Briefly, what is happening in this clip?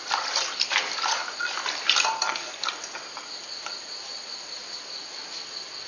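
Water poured from a steel vessel into a pressure cooker of chickpea and tapioca curry.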